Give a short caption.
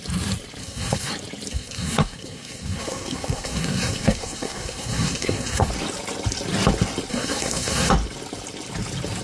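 Water running or splashing.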